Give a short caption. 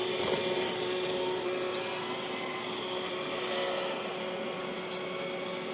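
iRobot Roomba i3 robot vacuum running: a steady whirr of its vacuum motor and brushes with a constant hum, picked up close from on top of the robot.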